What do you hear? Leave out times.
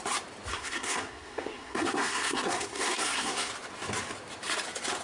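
Foam packing pieces being pulled out of a cardboard box and set down.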